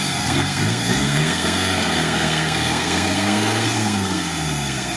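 Lifted UAZ off-roader's engine revving hard, its revs swinging up and down and highest about four seconds in, as its big mud tyres spin and churn in a deep mud pit.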